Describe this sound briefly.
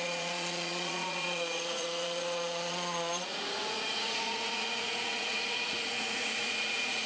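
Table-mounted router spinning a slot cutter that grooves the edge of laminate-faced plywood.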